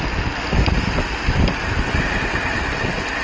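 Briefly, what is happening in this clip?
Wind rushing over the microphone of a camera on a moving road bike among a pack of road racing bicycles, with steady road noise and scattered sharp clicks and knocks.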